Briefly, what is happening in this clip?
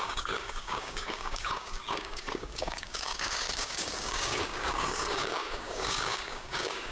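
Close-miked chewing of freezer frost: a continuous run of crisp crunches and crackles as the packed ice breaks between the teeth.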